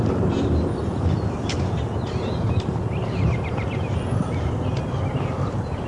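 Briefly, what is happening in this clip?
Wild birds chirping and calling.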